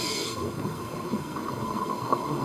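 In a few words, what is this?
scuba regulator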